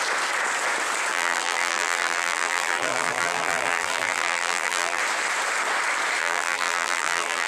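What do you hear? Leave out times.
Audience applauding steadily, the clapping sustained without a break.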